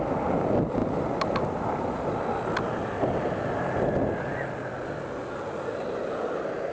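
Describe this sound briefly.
Wind rushing over an action camera's microphone on a moving electric scooter, with a few sharp clicks.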